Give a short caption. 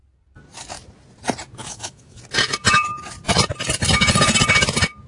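A tool scraping dry moulding sand away from a freshly poured metal casting.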